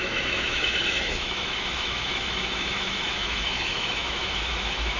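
Homemade Newman motor running, its rotor spinning on a printer shaft in skateboard bearings while the commutator contacts switch, giving a dense, steady mechanical clicking.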